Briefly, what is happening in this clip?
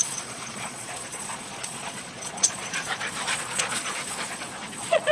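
Labrador retrievers panting as they play-fight.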